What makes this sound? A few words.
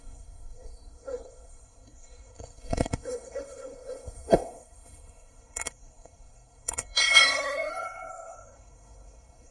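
bell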